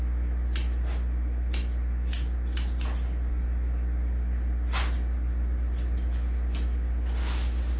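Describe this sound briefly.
Grooming scissors snipping a Bichon/Shih-Tzu's coat.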